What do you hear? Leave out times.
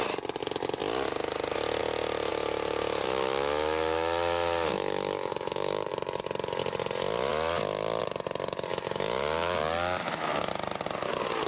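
Gas-powered ice auger's small engine running hard, its pitch swooping up and down several times as the spiral bit bores a hole through the lake ice.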